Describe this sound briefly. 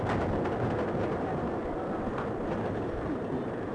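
Nickelodeon Streak wooden roller coaster train rolling along the track toward the chain lift: a loud, steady rumble and rattle.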